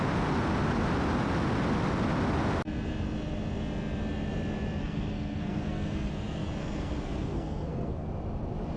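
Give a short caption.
Car engine and heavy wind rush at highway speed, heard from a camera mounted outside the car.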